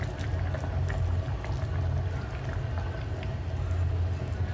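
Curry bubbling in a pan as a mustard and vinegar paste is tipped in and stirred through with a metal spoon, with faint scattered clicks of bubbles and spoon. A steady low hum runs underneath.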